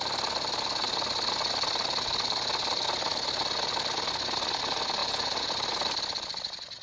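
Electric grinder motor turning a single-cylinder engine through a belt at about 1000 RPM, with the cylinder head off and the piston running without rings: a steady, fast mechanical running sound with a high whine. It dies away over the last second.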